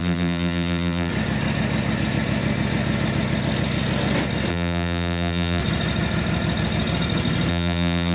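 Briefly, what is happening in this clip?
The 1942 Harley-Davidson WLA's flathead V-twin runs steadily.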